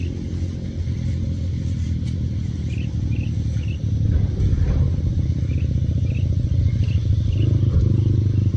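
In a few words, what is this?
engine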